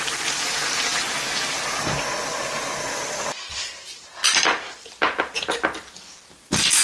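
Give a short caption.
Spicy ramen jjamppong broth bubbling at a steady boil in a pan.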